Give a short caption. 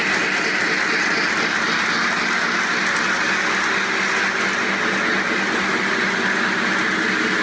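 Polar Express model train running on its layout track: a steady rolling rumble and wheel clatter.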